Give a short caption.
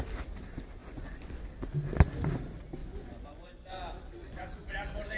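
A football being kicked during play, a string of sharp thuds, about eight in all.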